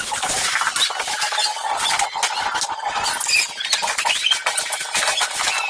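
A hand kneading and stirring a wet mash of mashed banana and rice bran in a plastic bucket: faint, busy patter and small squeaks.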